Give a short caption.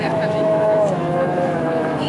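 Two-stroke racing outboard engines on D Stock hydroplanes running at speed: a loud, steady drone whose pitch wavers slightly.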